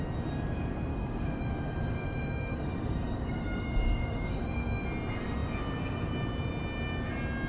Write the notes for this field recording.
A family couldn't all be together as usual at a grandfather's birthday party, because of worries about spreading Covid-19, so his children hired a bagpiper to play outside. The rest of the family was outside on the street with the piper. (Recorded with Zoom H5.)